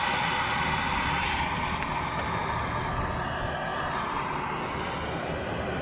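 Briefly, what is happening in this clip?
Handheld gas torch running steadily, its flame directed into a rocket stove's burn tube to preheat the flue and get the air draw going: a steady hissing rush whose tone slowly shifts.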